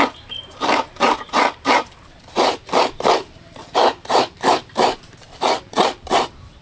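Half a coconut being scraped against a coconut grater's serrated blade. Rhythmic rasping strokes come in runs of three or four, roughly three a second, and stop about a second before the end.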